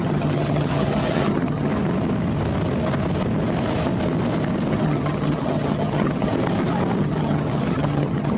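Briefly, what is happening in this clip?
Fireworks finale barrage: many aerial shells bursting close together, merging into a continuous rumble with crackle.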